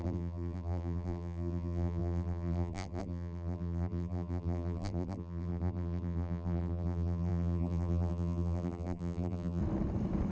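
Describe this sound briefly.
Wind buffeting the microphone with a steady low rumble of road noise while riding a road bicycle. A few sharp clicks are scattered through it.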